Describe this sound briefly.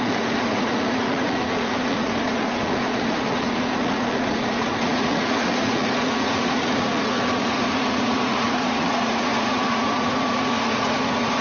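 Hydraulic single-spindle veneer peeling lathe running as it peels face veneer from a turning log: a steady, loud machine noise with a constant low hum and a fainter higher tone.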